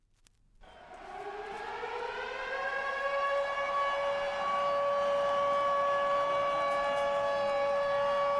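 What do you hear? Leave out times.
Air-raid siren wailing in slow cycles.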